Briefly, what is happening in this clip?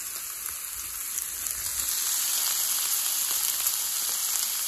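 Pork belly slices sizzling on a grill pan.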